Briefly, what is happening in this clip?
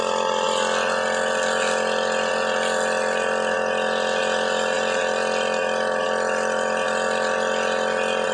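UM328 two-stroke brush cutter engine running steadily under load, its 2.4 mm nylon line spinning and cutting grass down to the soil.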